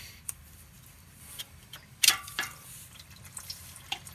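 Engine oil trickling and dripping out of a punctured spin-on oil filter, with a couple of sharp knocks about halfway through. The sound cuts off abruptly near the end.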